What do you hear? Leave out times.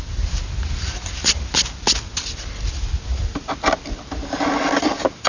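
Painted wooden birdhouse parts rubbing, scraping and clicking against each other as they are fitted together by hand.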